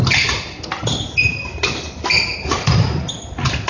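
Badminton rally on a wooden sports-hall floor: sharp racket-on-shuttlecock hits and footfalls, with several short high squeaks of court shoes on the floor.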